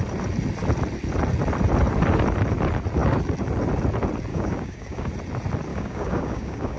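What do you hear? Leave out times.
Wind buffeting the microphone.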